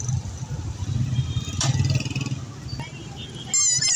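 A low, steady rumble of street traffic with a single sharp click partway through. Near the end a young child's loud, high-pitched excited voice cries out.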